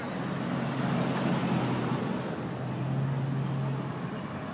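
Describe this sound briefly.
City street traffic heard from several floors up: a steady wash of passing cars and buses, swelling several times as vehicles go by.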